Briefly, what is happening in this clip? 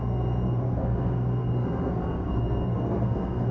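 Kintetsu 3200-series electric train with an early Mitsubishi GTO-VVVF inverter, heard from inside the car while running: a steady rumble of wheels on rail with a constant high whine that sinks slightly in pitch.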